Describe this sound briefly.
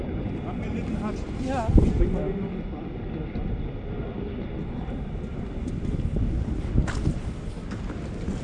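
Pedestrian-street ambience with wind rumbling on the microphone and passersby talking now and then.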